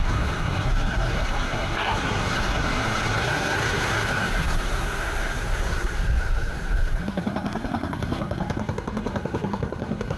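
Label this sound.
traffic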